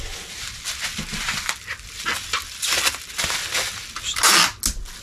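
Packing tape pulled off a tape dispenser with a loud, brief rasp about four seconds in, among small crinkles and clicks of bubble wrap being handled.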